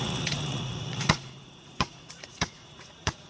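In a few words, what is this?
basketball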